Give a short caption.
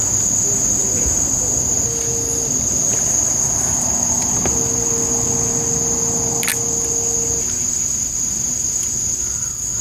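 A chorus of insects trilling in one steady, high, unbroken buzz. A faint low hum comes and goes.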